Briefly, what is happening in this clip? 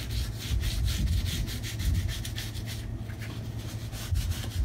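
A paintbrush scrubbing acrylic paint onto paper in rapid, scratchy back-and-forth strokes.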